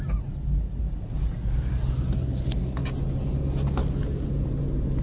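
Road and engine noise inside a moving car's cabin: a steady low rumble, with a steady low engine hum coming in about one and a half seconds in.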